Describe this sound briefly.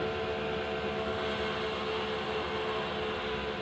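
Sawmill band saw running steadily, a constant hum with a high drone while a log is fed through the blade.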